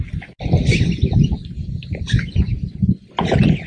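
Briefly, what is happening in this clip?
Water lapping and splashing against a boat's hull in irregular bursts, with brief gaps.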